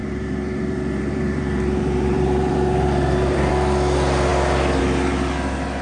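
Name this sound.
vehicle engine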